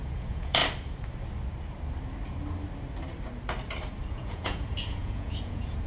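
Amplified plant materials being struck and plucked through loudspeakers: one sharp knock about half a second in, then a run of small, high, dry clicks and rattles in the second half, over a steady low hum.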